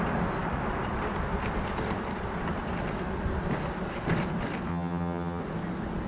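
E-bike riding along a paved trail: a steady rush of wind and tyre noise, with a few light clicks and rattles around the middle and some brief high chirps near the start.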